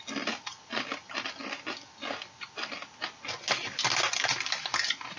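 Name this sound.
chewing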